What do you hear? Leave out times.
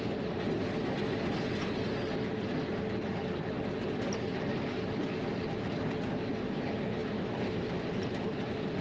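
ALCO diesel-electric locomotive under way, heard from inside its cab: the engine running with a steady hum over the rumble of the wheels on the rails, unchanging throughout.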